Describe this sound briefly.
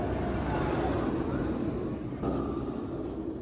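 Banshee, a Bolliger & Mabillard inverted roller coaster, with a train running along the steel track overhead.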